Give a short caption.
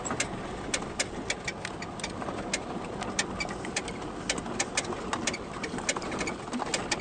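Vehicle driving on a rough dirt road, heard from inside the cabin.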